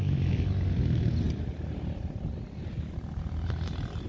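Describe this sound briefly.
Honda CRF230F single-cylinder four-stroke dirt bike engine running as the bike rides away along a dirt track.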